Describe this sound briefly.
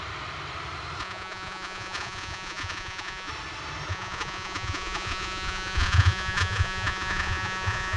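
Airliner engines running with a steady rush of noise.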